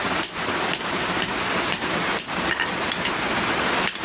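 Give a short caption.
Hand-hammer blows on red-hot leaf-spring steel on a post anvil, forging the axe head's eye round.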